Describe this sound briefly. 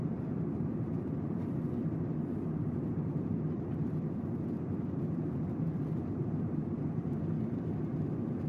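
Steady low drone of a jet airliner cabin at cruising altitude: engine and airflow noise heard from inside the cabin.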